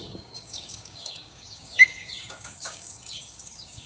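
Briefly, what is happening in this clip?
Birds chirping over a low steady rumble.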